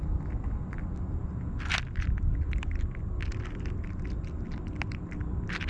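Kitten crunching dry kibble, a run of quick crunching clicks, with two louder crunching bursts about one and a half seconds in and near the end, over a low steady rumble.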